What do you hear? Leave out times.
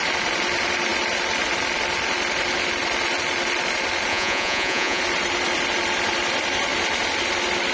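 Band sawmill running steadily: a continuous mechanical drone with several held, even tones and no change in load.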